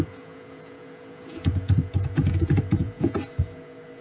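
Typing on a computer keyboard: two keystrokes at the start, then a quick run of keystrokes from about one and a half seconds in until near the end, over a steady electrical hum.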